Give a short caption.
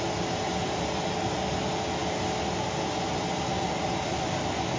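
Rowenta vacuum cleaner running at a steady pitch: an even rush of suction air over a constant hum.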